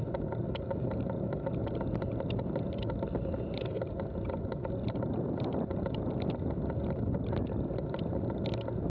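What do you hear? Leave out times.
Bicycle tyres rolling over a loose stony track, with wind buffeting the action-camera microphone and scattered small rattles and ticks from the bike.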